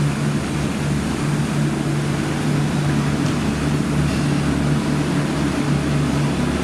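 A steady low mechanical hum runs throughout, with a faint tap of a putter striking a golf ball about three seconds in.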